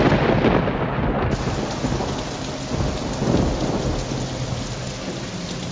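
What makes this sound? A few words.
thunderstorm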